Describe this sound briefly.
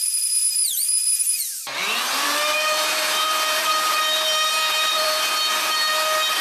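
Bosch plunge router running with a steady high whine of several tones, its bit cutting out damaged particle board.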